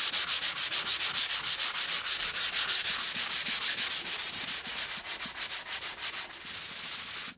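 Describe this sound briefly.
Sandpaper rubbed back and forth over the rusty steel blade of an antique machete in quick strokes, taking off the rust, with a few short pauses.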